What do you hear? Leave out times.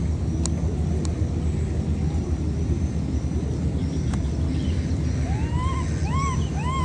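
A baby monkey crying.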